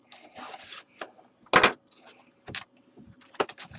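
A cardboard trading-card box being handled and slit open with a pocket knife: scraping and rustling, a loud knock about two seconds in, then a quick run of clicks and taps near the end.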